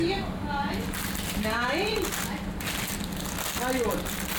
cologne, griechenpforte, bäckerei
in einer bäckerei mittags, verkäuferin und tütenrascheln
soundmap nrw - social ambiences - sound in public spaces - in & outdoor nearfield recordings